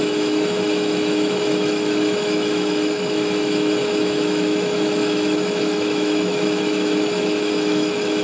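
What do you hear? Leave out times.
DWC5100 CNC router running: the spindle gives a steady high whine.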